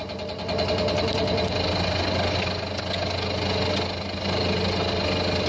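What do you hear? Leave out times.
Milling machine spindle turning a Suburban Tool fly cutter with a 7.5-inch bar as it takes a light face cut across a metal plate.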